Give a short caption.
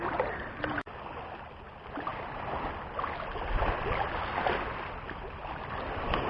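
Shallow seawater lapping and sloshing with small irregular splashes around someone wading.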